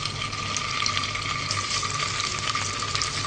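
Marinated soya chaap pieces sizzling as they are set one by one into hot oil and butter in a non-stick pan, a steady hiss with scattered crackles. A thin steady tone runs underneath.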